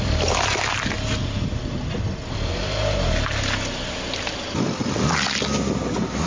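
A car tyre rolls over and crushes two bell peppers, a red and a green one, with a crunch about half a second in and another sharp crunching noise about five and a half seconds in. Under it runs the low rumble of the car rolling on asphalt.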